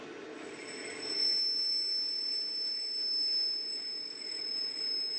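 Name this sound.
lathe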